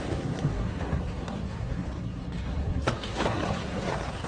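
Steady wind and water noise on an open boat at sea, with a few sharp knocks or splashes about two and a half seconds in.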